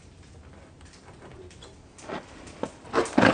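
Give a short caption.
Handling noise from fitting a metal storage-compartment door frame into its opening: irregular knocks, clicks and scraping of metal against metal as it is pushed into place and adjusted.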